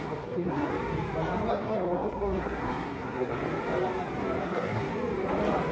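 An engine revving up and down repeatedly, about once a second, with voices in the background.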